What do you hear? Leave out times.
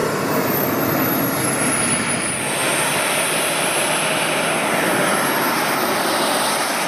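KingTech K-140 model jet turbine powering a CARF Ultra Flash RC sports jet in flight: a steady jet rush with a high turbine whine that falls and rises in pitch over and over as the plane passes back and forth.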